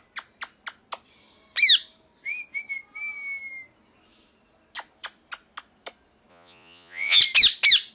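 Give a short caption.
Rose-ringed parakeet calling.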